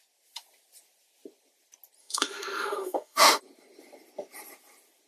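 A watercolour brush scrubbing and scraping in the mixing wells of a metal watercolour palette: a rough rubbing about two and a half seconds in and a short, sharper scrape just after, with a few faint ticks around them.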